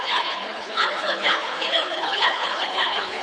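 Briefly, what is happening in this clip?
Speech: women talking into microphones over a hall sound system, with background chatter.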